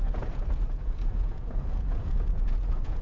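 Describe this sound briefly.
Steady low rumble of a vehicle driving on a dirt road, heard from inside the cab.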